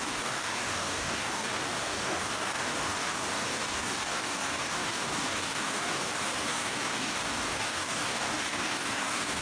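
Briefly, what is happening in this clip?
Steady rushing of a waterfall and rapids pouring over rock, even and unbroken throughout.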